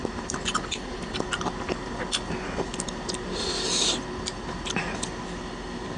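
Close-miked eating sounds: scattered light clicks of wooden chopsticks against a small plastic dipping bowl, with faint chewing and a brief wet swish about three and a half seconds in as food is stirred in the sauce.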